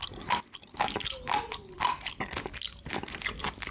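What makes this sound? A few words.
raw seafood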